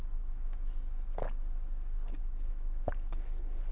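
Drinking from a plastic water bottle: a few faint gulps and small knocks of the bottle, over a steady low hum.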